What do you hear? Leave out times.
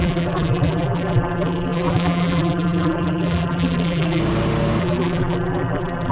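Lawn mower engine running steadily at an even speed.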